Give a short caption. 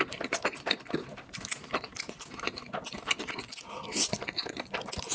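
A person eating close to the microphone: biting, chewing and crunching food in quick, irregular clicks and crackles.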